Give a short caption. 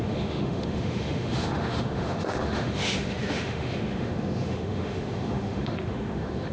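Many distant birds calling in short chirps over a steady low outdoor rumble.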